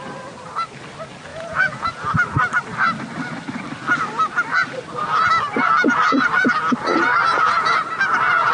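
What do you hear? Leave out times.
A flock of geese honking.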